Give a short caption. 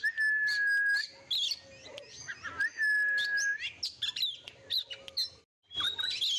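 Oriental magpie-robin (kacer) singing loudly in fast runs of sharp, downward-sweeping notes.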